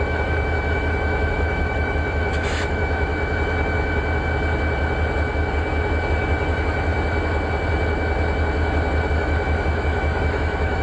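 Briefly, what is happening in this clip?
Diesel freight locomotives running.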